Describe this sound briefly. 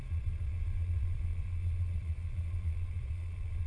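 Steady low rumble of wind buffeting the microphone of the camera mounted on the RC crawler.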